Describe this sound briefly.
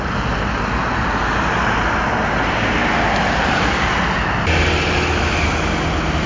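Road traffic and vehicle engines running.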